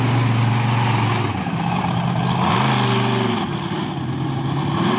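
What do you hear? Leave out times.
The Raminator monster truck's engine revving hard as the truck drives onto and over a row of cars.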